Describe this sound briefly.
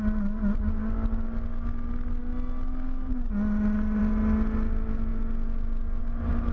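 Honda Civic's K20 four-cylinder engine heard from inside the cabin under hard track driving.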